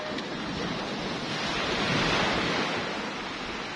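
Sea waves washing onto the beach: a rushing surge that swells to a peak about two seconds in, then eases off.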